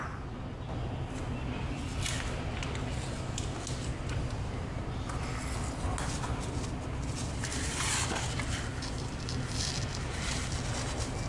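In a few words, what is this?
background noise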